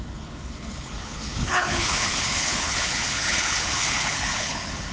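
Great Western Railway Class 800 express passing through the station at speed: a short horn toot, then the loud rush of the train going by, which eases off near the end.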